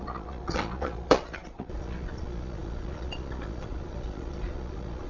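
Milk poured from a carton into a glass mug of ice, with a few clicks and knocks about a second in, one of them sharper. Then a faint thin stream of coffee poured from a small glass pitcher over the ice and milk, and a light click near the end.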